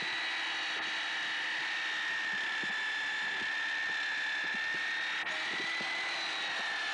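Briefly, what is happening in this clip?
A machine running steadily with a high whine that drifts slightly in pitch.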